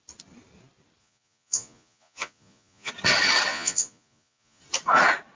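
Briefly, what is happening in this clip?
Scattered computer mouse clicks, a handful of sharp short clicks spread out.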